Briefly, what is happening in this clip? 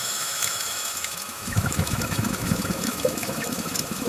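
Scuba diver breathing through a regulator underwater: a hissing inhalation with a faint whistle.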